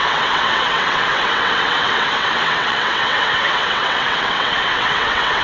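HO-scale model freight train of loaded coal hopper cars rolling past on the layout's track: a steady, even hiss of many small wheels on rail, with no clicks or changes.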